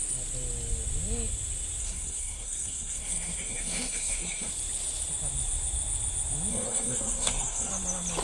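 Insects buzzing steadily at a high pitch, with short runs of rapid chirps and a falling pulsed trill near the end. Several low calls that rise and fall in pitch sound a few seconds apart.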